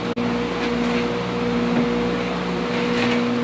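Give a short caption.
Spoon stirring cake batter in a mixing bowl.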